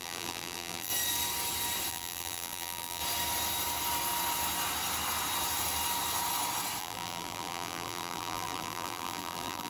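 Homemade band sawmill's blade cutting through a large teak log: a steady, high, squealing hiss of the blade in the wood over the machine's running noise. There is a short sharp knock about half a second in, and the sound eases a little past the middle and rises again near the end.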